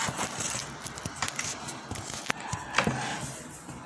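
Scattered light clicks, knocks and scrapes of kitchen handling: a spoon in a plastic mixing container and the phone that is recording being moved.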